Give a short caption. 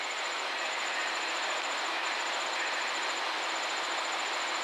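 JR Shikoku 2700 series diesel railcar train drawing slowly closer over station points: a steady hum of diesel engines and running gear that grows a little louder as it nears.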